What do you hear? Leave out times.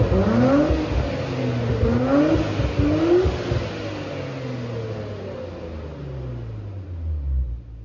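Nissan Skyline GT-R BNR34's RB26DETT twin-turbo straight-six, fitted with a MINE's front pipe, metal catalyzer and Silence VX PRO titanium muffler, heard through its exhaust while idling steadily and being free-revved.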